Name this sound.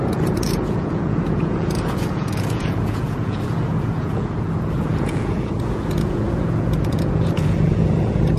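engine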